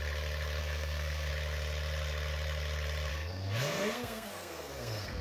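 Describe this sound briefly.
2017 Acura NSX's twin-turbo V6 through an Armytrix valvetronic stainless exhaust, idling steadily.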